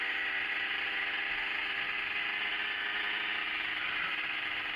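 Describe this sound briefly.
Yamaha TZR50 moped's two-stroke engine heard on board while riding.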